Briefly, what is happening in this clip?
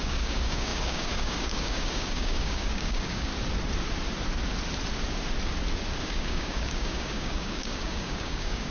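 Heavy rain falling steadily, with a low rumble underneath and a few sharp ticks of single drops close by.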